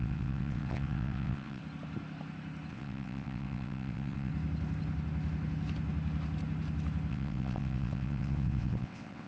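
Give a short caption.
An engine running steadily, a low hum with an even pulse.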